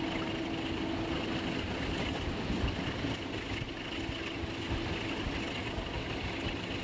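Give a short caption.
Train running at speed, heard from the carriage behind an Electroputere LDE class 62 diesel-electric locomotive with a Sulzer 12LDA28 engine: a steady rumble of engine exhaust and rail noise.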